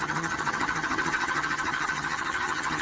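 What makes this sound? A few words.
wood lathe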